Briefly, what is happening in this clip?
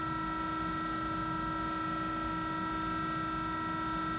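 Monarch 10EE lathe running: a steady mechanical drone with several constant high whining tones from its drive, unchanged throughout.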